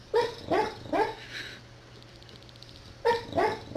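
A sleeping dog barking in its sleep: three short, quick woofs soon after the start, then three more near the end.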